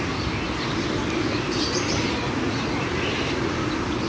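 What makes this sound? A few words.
birds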